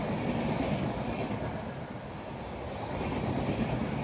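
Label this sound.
train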